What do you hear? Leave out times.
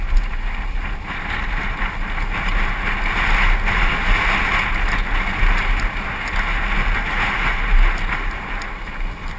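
Mountain bike tyres rolling fast over loose dry dirt and gravel, a steady hiss with scattered small knocks, with wind rumbling on the camera microphone.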